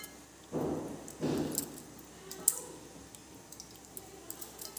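Boiled raw mango seeds squeezed and rubbed by hand in a glass bowl of mango pulp: two wet squelches about a second in, then lighter splashes, drips and small clicks. A sharp clink right at the start.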